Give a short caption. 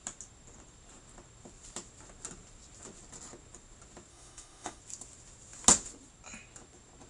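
Scattered light clicks and crinkles as the plastic diffuser sheet of an LCD TV backlight is worked loose from its frame clips by hand.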